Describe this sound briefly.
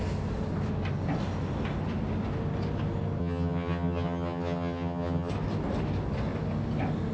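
Amphibious excavator's diesel engine running steadily, with scattered clanks and knocks from the working machine.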